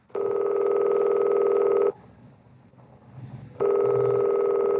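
Telephone ringing tone as heard down the line by the caller: two rings, each a steady tone of about two seconds with a short pause between, as the call waits for the answering machine to pick up.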